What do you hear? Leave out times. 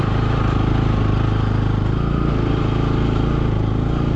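Motorcycle engine running steadily as the bike is ridden slowly along a rough dirt track.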